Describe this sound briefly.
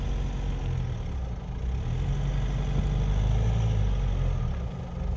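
Jeep engine running at low revs while crawling over a rough 4x4 trail.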